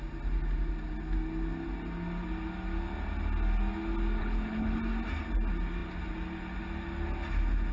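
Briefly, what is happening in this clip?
Engine of an XR5 race car heard from inside the cabin on a hot lap. Its pitch rises under acceleration and drops at gear changes and braking, over steady road and wind noise.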